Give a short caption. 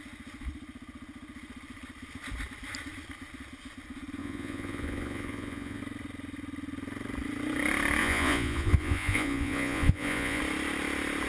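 Honda 400EX ATV's single-cylinder four-stroke engine running under throttle on a trail.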